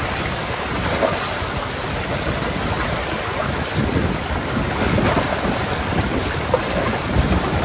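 Water rushing and churning through a breach in a beaver dam as the channel drains, with wind buffeting the microphone and a few faint splashes from a rake working in the water.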